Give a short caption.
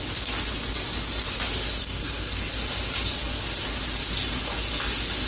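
Food sizzling in a hot frying pan on the stove: a steady hiss, with a few light clicks and taps.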